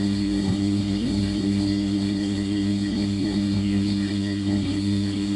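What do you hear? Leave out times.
Sharp ES-GFB7145W front-loading washing machine's drum motor turning the drum during the main wash of a 90° boil wash.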